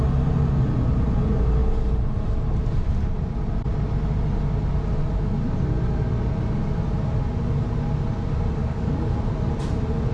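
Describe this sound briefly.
City transit bus in motion, heard from inside: a steady low engine and road rumble, with a drivetrain whine that rises and falls in pitch as the bus speeds up and slows down.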